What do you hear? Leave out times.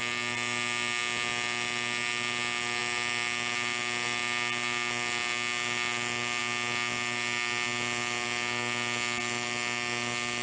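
TIG welder's arc running steadily as a bead is laid along a frame joint, an even electric buzz over a hum.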